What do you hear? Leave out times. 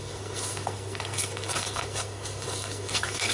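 Paper banknotes being handled.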